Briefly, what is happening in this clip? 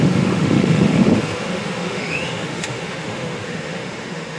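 Golf cart driving along a street.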